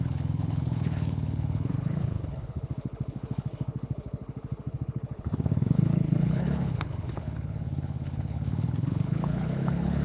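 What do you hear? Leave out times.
Honda CB150R motorcycle's single-cylinder engine running at low speed, the throttle opened and eased several times so the engine note rises and falls.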